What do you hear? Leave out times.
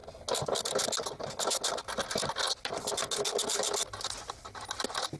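Ratchet wrench with a 10 mm socket clicking rapidly as it unscrews the bolts that hold the stator of a direct-drive washing-machine motor.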